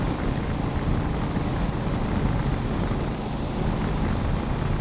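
Motorcycle riding at a steady cruising speed on an open road: a steady engine drone under a heavy, even rush of wind noise.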